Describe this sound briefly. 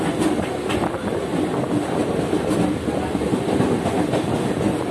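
Mumbai suburban electric local train running at speed, heard from inside the carriage: a steady rumble of wheels on rails with a few sharp clacks over the rail joints.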